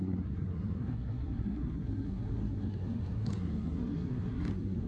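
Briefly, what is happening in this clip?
Yamaha MT-09's inline three-cylinder engine running steadily at moderate road speed.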